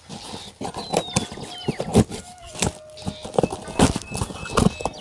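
Scissors cutting through packing tape on a cardboard box, with the box being handled: a string of sharp, irregular snaps and clicks.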